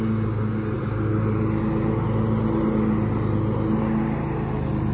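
Scag Tiger Cat II zero-turn mower running with its engine at mowing speed and the cutting deck engaged, a steady engine drone with a hiss above it. It grows a little louder toward the middle as it passes close by.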